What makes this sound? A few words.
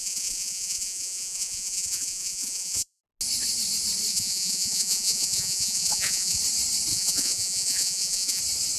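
cicada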